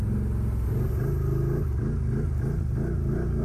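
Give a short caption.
Can-Am ATV engine running as it is ridden, its pitch rising and falling with the throttle.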